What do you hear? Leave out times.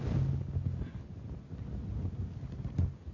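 Rumbling, crackling noise on the microphone feed, like a microphone being handled or rubbed, with several sharp knocks.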